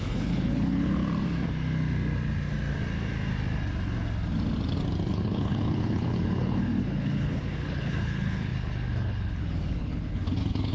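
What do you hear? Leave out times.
Harley-Davidson Road King's Milwaukee-Eight 107 V-twin engine running under way, its pitch rising and falling several times as the bike accelerates through the gears and eases off.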